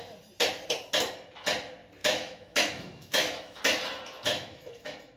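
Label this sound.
hammer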